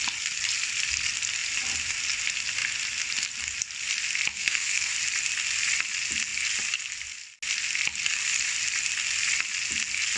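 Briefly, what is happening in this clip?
Chicken pieces and chopped vegetables sizzling steadily in a hot wok while being stirred with a wooden spoon, with occasional soft knocks as the spoon moves through the pan.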